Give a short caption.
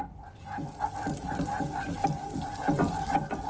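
Diced onion frying and sizzling in butter in a saucepan, stirred with a wooden spatula that scrapes and knocks against the pan.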